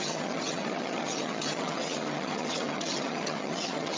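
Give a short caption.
Kitchen knife scraping the skin off a piece of ginger root.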